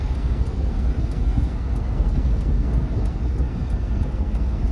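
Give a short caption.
Cabin noise inside a moving 2002 Jeep Grand Cherokee on a wet road: a steady deep engine and tyre rumble.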